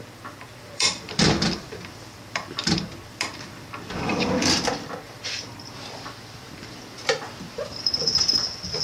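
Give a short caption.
A cat pawing and pulling at a wooden kitchen drawer: a series of knocks and clunks as the drawer front bangs against the cabinet and slides open.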